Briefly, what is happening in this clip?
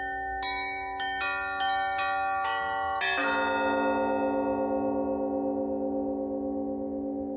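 Russian Orthodox church bells of the Epiphany Cathedral bell tower, rung by hand. A quick run of about eight strikes on the smaller bells.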